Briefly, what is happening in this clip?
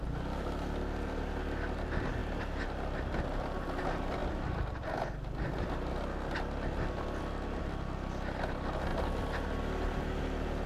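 Small motorcycle engine running steadily at low speed while riding over a rough dirt trail, with rattles and knocks from the bumps and wind noise on the helmet-mounted microphone.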